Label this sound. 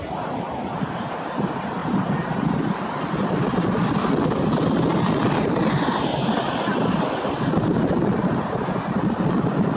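jet airliner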